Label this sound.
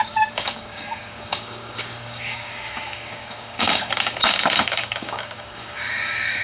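crow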